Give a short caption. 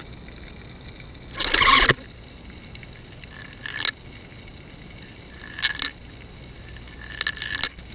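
Sharp clicks and knocks picked up underwater by a fishing camera's sealed housing while whiting bite at the bait on the short leader in front of it.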